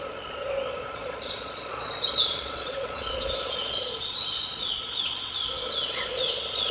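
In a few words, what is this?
songbird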